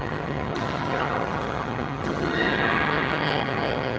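High-pitched shouted voices, with a longer shrill yell from a little after two seconds in that lasts about a second.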